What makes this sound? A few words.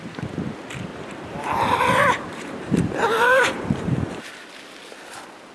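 human voice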